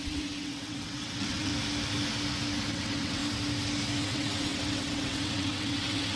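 Puffed-rice (muri) roasting machine running: a steady motor hum from its air-blower motors under an even, continuous hiss and rush as freshly puffed rice pours out into a bamboo basket.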